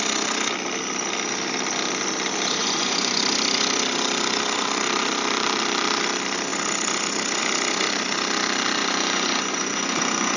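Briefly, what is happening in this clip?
Scroll saw running steadily, its thin reciprocating blade cutting curved shapes out of a thick wooden plank.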